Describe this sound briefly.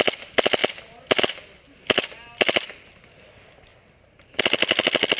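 Airsoft rifle firing on full auto in short bursts of rapid, evenly spaced shots.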